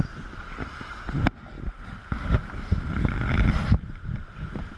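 Whitewater rapids rushing and splashing against an inflatable raft and over the camera, a heavy rumble broken by irregular knocks. About one and a half seconds in there is a sharp knock, and the sound turns muffled for a couple of seconds.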